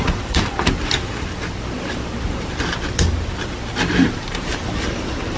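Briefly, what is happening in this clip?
Small metal drill parts being handled and fitted together by gloved hands: a few scattered clicks and taps.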